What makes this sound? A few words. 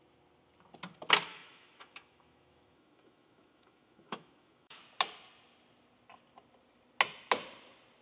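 hand tools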